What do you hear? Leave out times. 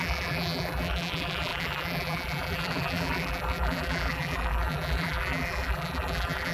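Small cordless electric hair clipper buzzing steadily as it is run through a cat's long fur.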